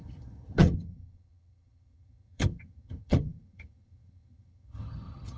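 Car door shut with one loud thud about a second in, heard from inside the cabin. After it the cabin goes quiet apart from two smaller knocks a little later.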